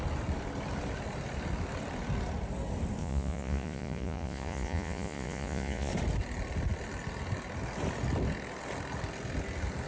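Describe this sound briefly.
Low, uneven rumble of wind and movement on the microphone while travelling along a road.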